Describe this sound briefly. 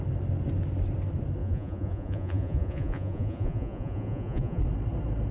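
Opel Astra J's 1.3 CDTI four-cylinder diesel driving in gear under load at about 30 km/h, heard from inside the car: a steady rumble with a faint steady high whine, carrying the noise of its F17 gearbox, which the owner puts down to the gearbox's known bearing fault.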